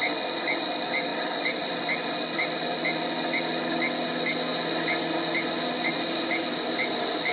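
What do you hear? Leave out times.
Rainforest insect chorus: a steady high-pitched drone with a regular chirp repeating at an even pace.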